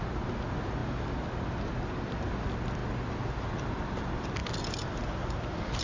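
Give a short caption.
Steady low rumble under a constant hiss.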